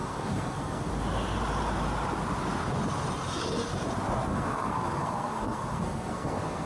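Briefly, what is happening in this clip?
Muffled outdoor ambience through an action camera's built-in microphone: a low rumble with wind on the microphone and scattered thumps.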